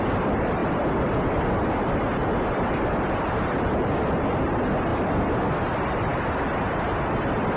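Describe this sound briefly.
Wind rushing over the microphone of a camera mounted on a Radian RC glider in flight: a loud, steady, even rush with no pitch to it that does not let up.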